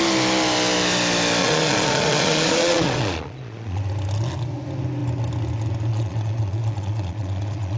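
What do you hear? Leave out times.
Super Stock 4x4 pulling truck's engine at full throttle under load on a pulling sled.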